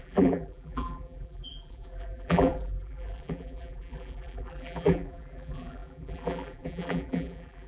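Kitchen handling sounds while juice pulp is squeezed through a straining cloth: three sharp knocks about two seconds apart, then a few softer knocks near the end, over a low steady hum.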